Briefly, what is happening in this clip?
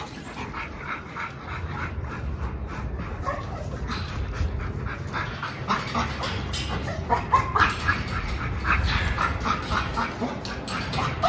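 XL pitbull-type American bully dog moving about and whining softly.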